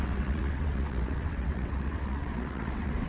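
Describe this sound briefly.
Outdoor street ambience: a steady low rumble.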